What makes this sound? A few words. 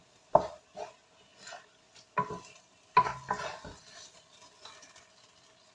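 spatula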